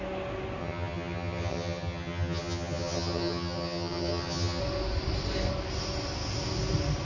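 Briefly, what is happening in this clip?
Steady industrial machinery noise: a continuous low rumble with a constant hum.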